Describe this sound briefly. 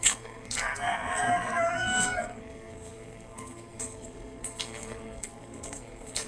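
Wet chewing and lip-smacking clicks of a person eating soft braised pork hock and rice.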